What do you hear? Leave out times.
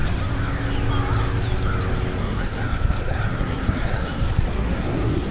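Many short bird calls repeating throughout, over a steady low hum.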